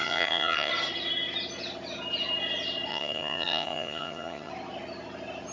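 Birds chirping and calling in the background: short chirps and a few held whistled notes, over a steady low hum.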